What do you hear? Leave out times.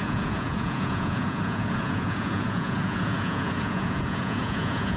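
Yanmar AW82V combine harvester running steadily as it cuts rice: its diesel engine and threshing machinery working together under load.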